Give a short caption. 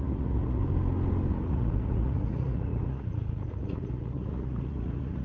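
Motor scooter engine running steadily as it is ridden, a continuous drone.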